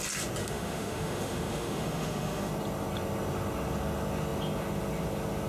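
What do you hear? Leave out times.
Steady machine hum with several fixed pitches.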